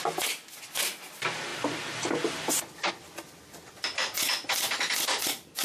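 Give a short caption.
Pneumatic nail guns firing nails into wooden formwork boards: many sharp clacks, singly and in quick runs.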